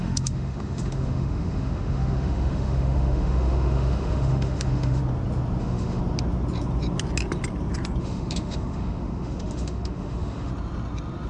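Small metal parts and tools being handled, giving scattered light clicks and clinks, several in quick succession in the middle, over a steady low rumble.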